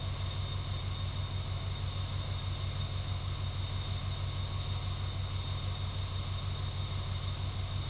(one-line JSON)
{"title": "Powerplant at Monolithos, Santorini, Grecja - (56) XY Powerplant buzz", "date": "2016-11-22 14:36:00", "description": "XY stereo recording - noisy powerplant on the way to the beachside.\nZoomH2n", "latitude": "36.41", "longitude": "25.48", "altitude": "8", "timezone": "Europe/Athens"}